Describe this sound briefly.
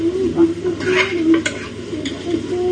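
A ladle stirring cooked mutton in the steel base of a pressure cooker, scraping around the pot.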